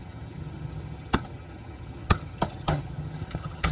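Keys clicking on a Lenovo S10-3t netbook keyboard as a password is typed in: about seven separate keystrokes, starting about a second in and coming closer together near the end.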